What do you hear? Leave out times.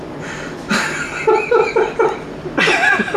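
A person near the microphone chuckling softly and breathing, with two sharp knocks from the camera being handled.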